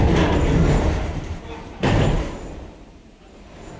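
Low hum from the two locked-together 3 lb combat robots' motors fading over the first second or two. A sudden knock about two seconds in then dies away to near quiet.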